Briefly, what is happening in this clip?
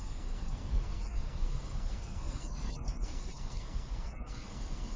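Steady outdoor background noise with a low rumble.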